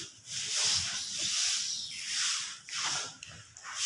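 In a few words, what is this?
broom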